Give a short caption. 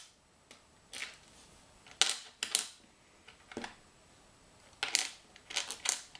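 Loose plastic Lego bricks clicking and clattering as a hand rummages through a pile of them on a tabletop, in irregular clusters of sharp clicks with short quiet gaps between.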